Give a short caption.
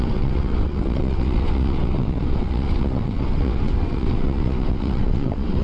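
Steady wind buffeting the microphone over an even, low rumble of ferry engines.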